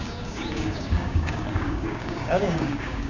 R.Sidi Abdelaziz, Marrakesch, Marokko - street ambience
sitting at a corner in Rue Sidi Abdelaziz, listening to the street activity
(Sony D50, DPA4060)